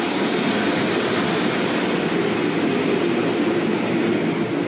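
Automatic tunnel car wash machinery running: a steady, even rumble and rush with no let-up.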